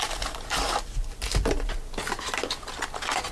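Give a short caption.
Plastic wrappers of Panini Select football card packs crinkling and tearing as packs are opened, with sharp crackles scattered throughout as the packs and cards are handled.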